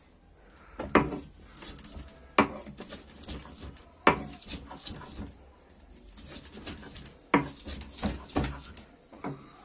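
Hand-held grinding stone (lohoro) knocking and rolling on a flat stone slab (silauto), crushing garlic cloves and ginger: hard stone-on-stone knocks every second or two, about seven in all, with quieter gritty scraping between them.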